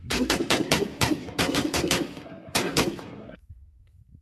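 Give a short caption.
Handguns firing fast, two shooters at once.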